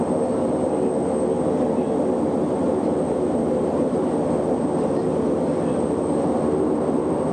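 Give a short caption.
Airship's engines running steadily, heard from inside the gondola as a constant drone with a fixed pitch.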